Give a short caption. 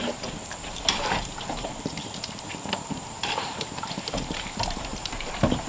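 Open fire crackling under a grill grate: scattered sharp pops and ticks, irregular and spread through the whole stretch.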